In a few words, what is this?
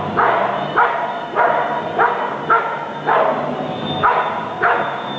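dog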